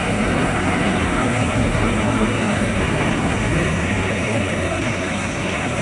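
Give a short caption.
Engine-driven paddy straw chopper running steadily under load: its own engine and the cutter and blower working as straw is fed in and chopped straw is blown out of the spout.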